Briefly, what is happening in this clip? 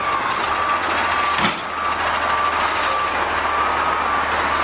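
Heil front-load garbage truck on an Autocar ACX chassis with a compressed-natural-gas engine, running steadily as it manoeuvres at a dumpster.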